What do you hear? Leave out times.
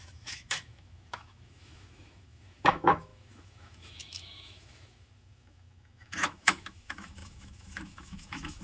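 Hand screwdriver driving a small screw through a circuit board into a CD player's tray mechanism. A few sharp clicks come first.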